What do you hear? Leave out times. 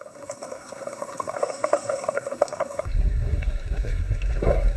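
Muffled underwater sound picked up through a camera housing: faint water noise that changes abruptly several times.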